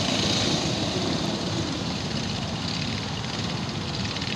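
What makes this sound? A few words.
kart engine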